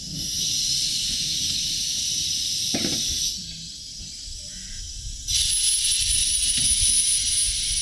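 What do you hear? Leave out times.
Miniature 15-inch gauge steam locomotive standing in steam, blowing off steam with a loud hiss.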